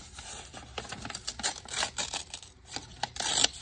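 Crisp paper rustling and crackling as hands pick up and shuffle craft papers, in short irregular bursts, with a louder crinkle about three and a half seconds in.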